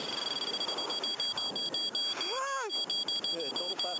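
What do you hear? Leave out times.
Wind rushing over the microphone during a tandem paragliding flight just after launch, a steady loud rush with gusts that swell and fade.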